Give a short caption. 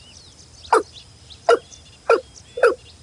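Rail (gà nước) calling.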